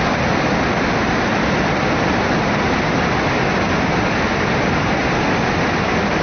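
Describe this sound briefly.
Flash-flood torrent of muddy water rushing and churning through railings and over the ground, a loud, steady rush that does not let up.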